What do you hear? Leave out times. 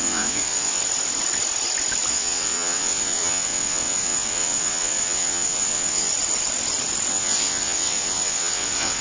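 Insects trilling in a steady, high-pitched drone.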